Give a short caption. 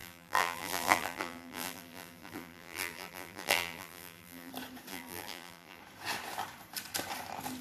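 Packaging being handled by hand.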